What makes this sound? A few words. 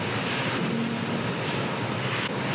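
steel drum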